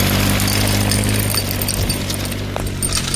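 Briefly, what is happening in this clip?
Quad ATV engine revving up sharply and running hard as it tows a rider on a homemade board over dirt by a rope, with a gritty hiss of dirt under the run.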